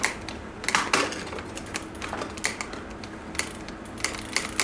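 Mountain bike handlebar shifter being clicked through its gears again and again, a run of sharp ratchet clicks at an uneven pace of a few per second, worked to spread fresh lubricant through a shifter that is acting up.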